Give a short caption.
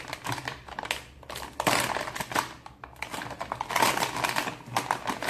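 Metallised anti-static plastic bag crinkling and crackling as it is pulled open and handled, a dense run of small crackles that swells and fades several times.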